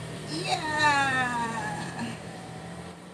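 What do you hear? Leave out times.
Metal plate-loaded dumbbells knocking against a wooden bench as they are lifted off it.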